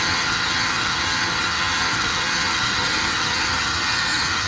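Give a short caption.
Baseus portable cordless tyre inflator's electric compressor running steadily, pumping up a soft scooter tyre.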